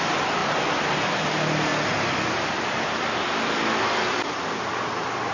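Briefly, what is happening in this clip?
Street traffic noise.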